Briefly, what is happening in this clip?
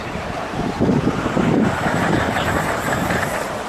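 Radio-controlled short-course truck running flat out and sliding across grass and dirt, its motor and tyres making a loud, noisy rush.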